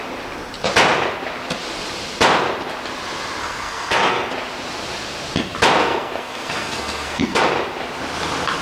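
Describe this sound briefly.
Klasek 'No Sound' 25-shot firework cake, a low-noise cake, firing its shots one after another.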